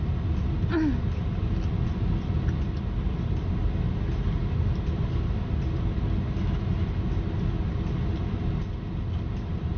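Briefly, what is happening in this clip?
Steady low rumble with a faint hum inside a car's cabin, with a few short crunchy clicks from eating fried chicken fingers.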